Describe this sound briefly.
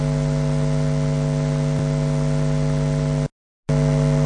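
Steady electrical mains hum, a low buzz made of several constant tones.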